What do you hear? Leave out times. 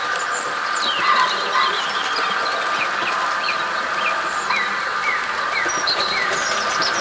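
Hornby OO gauge model locomotive's electric motor running steadily as it hauls coaches over the track, a constant hum.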